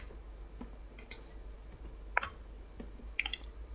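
Computer keystrokes, about half a dozen scattered clicks, some in quick pairs, as a line of code is copied and pasted.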